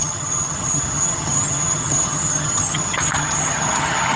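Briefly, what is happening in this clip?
Outdoor ambience.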